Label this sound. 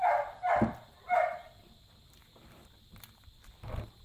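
animal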